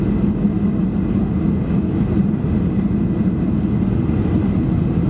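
Steady cabin noise inside a Boeing 747-400 in flight: the airflow and its four turbofan engines make a constant low drone.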